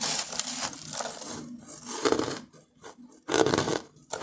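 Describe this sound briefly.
Close-miked eating of fluffy carbonated ice: a rapid run of crisp crunches as it is bitten and chewed.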